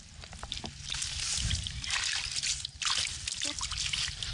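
Hands squelching and sloshing in a muddy, water-filled hole, with grass and twigs rustling and crackling against them. A steady low rumble runs underneath, with a louder sloshing patch about one and a half seconds in.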